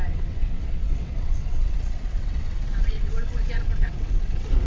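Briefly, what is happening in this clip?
Steady low rumble of a car driving on a rough dirt road, heard from inside the cabin.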